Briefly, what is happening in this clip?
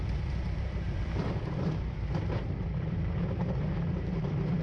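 1947 Aeronca Champ's air-cooled flat-four engine and propeller running steadily at low throttle on a landing approach, heard from the cockpit.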